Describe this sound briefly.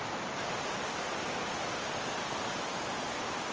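Shallow river rushing over rocks and stones in small riffles, a steady even rush of water.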